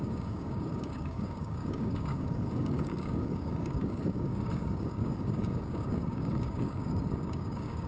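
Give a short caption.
Wind rumble and road vibration picked up by a handlebar-mounted GoPro Hero 2 as the bicycle rolls along a paved road: a steady low noise that swells and eases, with a faint high tone underneath.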